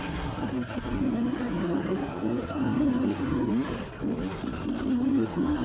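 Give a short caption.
Enduro motorcycle engine ridden hard off-road, its revs rising and falling with the throttle.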